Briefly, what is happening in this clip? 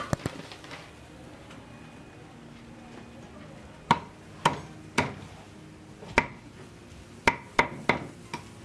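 Heavy cleaver chopping roast suckling-pig crackling on a round wooden chopping block.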